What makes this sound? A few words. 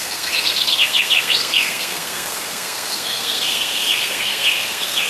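songbird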